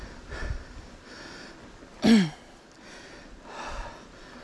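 A cyclist panting heavily as he strains up a steep climb, with one loud grunt falling in pitch a little over two seconds in.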